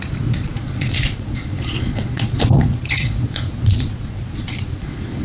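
Scattered light metallic clicks and scrapes from a brass lock cylinder, its key and a thin metal shim being handled, with a sharper pair about two and a half seconds in.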